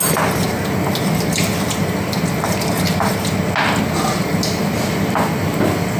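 Wooden spatula stirring spaghetti in a nonstick frying pan: faint, scattered scrapes and light taps, with a sharper knock about three and a half seconds in and a louder rustle near the end.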